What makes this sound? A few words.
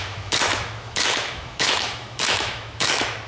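suppressed rifle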